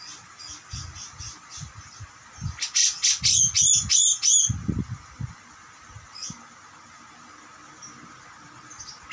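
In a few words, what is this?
bulbul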